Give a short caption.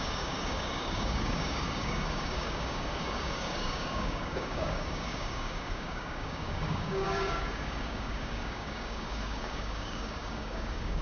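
Steady rumble of road traffic.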